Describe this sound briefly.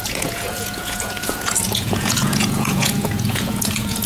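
Several people eating close to the microphone: chewing and lip-smacking, heard as many small scattered clicks.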